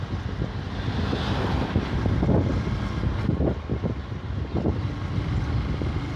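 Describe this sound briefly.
Small motorcycle running at low speed, its engine mixed with wind rumbling on the microphone; the sound swells and fades several times.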